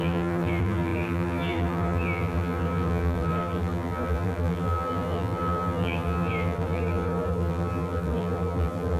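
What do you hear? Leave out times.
Songbirds chirping on and off over a steady low background rumble.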